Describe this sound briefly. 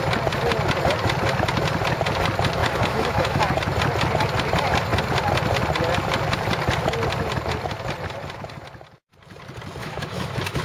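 Lister stationary engine running steadily with an even, rapid beat.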